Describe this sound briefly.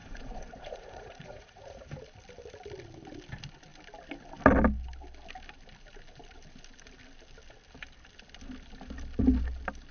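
Underwater sound of a spearfisher swimming and handling a speargun: water rushing past the housing, small knocks and swishes against the gun, and scattered low thumps.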